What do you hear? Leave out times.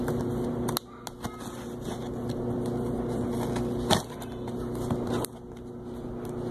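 A cardboard box being handled and shifted, giving a few sharp knocks and taps, over a steady electrical hum.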